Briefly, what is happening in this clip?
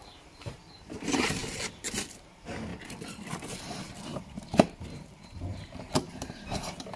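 Plastic bottles and containers being handled and moved about: scattered light knocks and clicks.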